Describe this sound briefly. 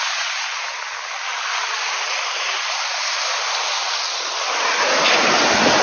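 Small waves breaking and washing up on a sandy beach.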